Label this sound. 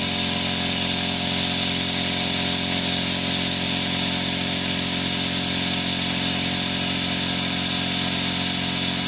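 fluid pump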